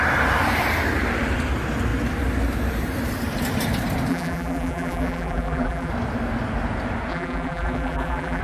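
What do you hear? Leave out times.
Road traffic passing close by.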